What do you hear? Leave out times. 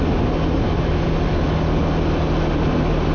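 Motorcycle engine running steadily at cruising speed in fourth gear.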